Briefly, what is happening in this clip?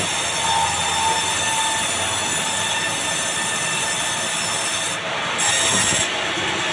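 Sawmill band saw running and cutting lengthwise through a large meranti log, a steady rough sawing noise.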